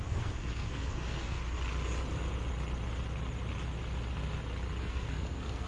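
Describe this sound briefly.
Plow truck's engine running while pushing snow, a steady low rumble.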